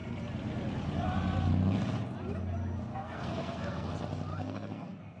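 Chevrolet pickup truck's engine pulling away, its low sound swelling to its loudest about one and a half seconds in and then easing off. Several people's voices call out and whoop over it.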